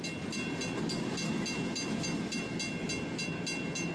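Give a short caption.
Empty freight gondola cars rolling past with a steady rumble of steel wheels on rail. Over it a WCH mechanical crossing bell rings in quick, even strokes.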